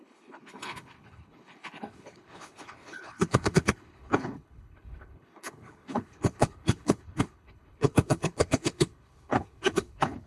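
Claw hammer tapping on the aluminium pylon pole and its mounting bracket: quick runs of sharp taps, several in a row, with short pauses between the runs and fainter knocks in the first few seconds.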